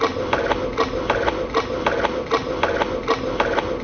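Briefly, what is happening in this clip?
Playback of an edited skateboarding clip that has been copied and reversed back and forth into a loop, so its sound repeats.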